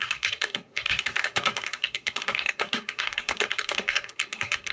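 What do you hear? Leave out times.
Typing on a GK61 60% mechanical keyboard fitted with stock, unlubed Gateron optical yellow linear switches: a fast, continuous clatter of keystrokes with a few short pauses.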